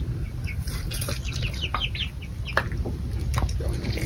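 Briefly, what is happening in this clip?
Young black Jersey Giant chicks peeping, in many quick runs of short, high notes.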